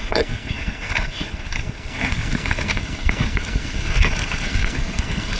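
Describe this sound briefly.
Mountain bike descending a loose gravel dirt trail: tyres crunching over stones, with the bike rattling and a handful of sharp knocks as it hits bumps.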